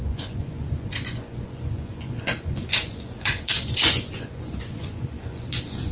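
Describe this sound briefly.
Protective plastic film being peeled off a new GoPro HERO11 Black's screen and lens.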